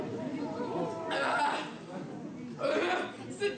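Voices from a stage performance: a low murmur of overlapping voices, then two loud, breathy vocal outbursts, one about a second in and one about two and a half seconds in.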